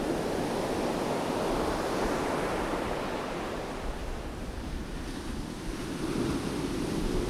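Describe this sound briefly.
Rough surf.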